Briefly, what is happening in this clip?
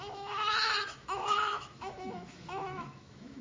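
Newborn baby crying in a series of short, loud wails.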